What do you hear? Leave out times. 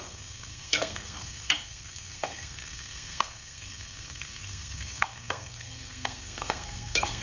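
Raw peanuts deep-frying, fully submerged in oil in a wok, with a steady sizzle. A metal spatula stirs them, giving frequent sharp clicks and scrapes against the wok.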